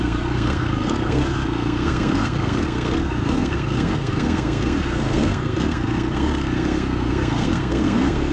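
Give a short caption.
Motorcycle engine running on a woods trail ride, its pitch shifting with the throttle, with rattles and knocks from the bike over rough ground.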